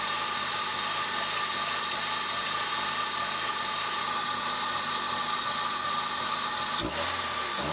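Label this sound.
car engine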